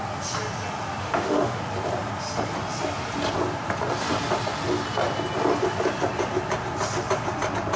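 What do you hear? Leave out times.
White wine sizzling in a hot pan of arborio rice, oil and shallots as it cooks off, with a spoon stirring and clicking against the pan.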